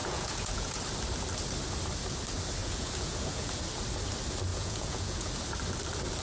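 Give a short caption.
Firewood crackling as it burns in a stove's firebox.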